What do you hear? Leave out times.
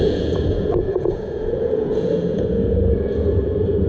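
Airsoft game heard on a player's camera.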